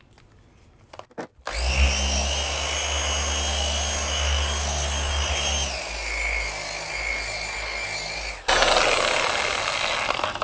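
Porter Cable dual-action polisher running on a car panel with a finishing foam pad, a steady motor whine over a low hum that starts about two seconds in and drops to a lower speed about six seconds in. Near the end it gives way to a louder rushing noise for about two seconds.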